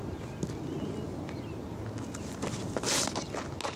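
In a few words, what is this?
softball catch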